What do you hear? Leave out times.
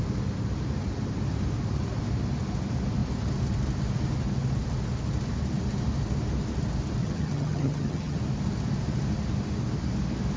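Steady low drone of an older vehicle's engine and tyres at road speed, heard from inside the cabin.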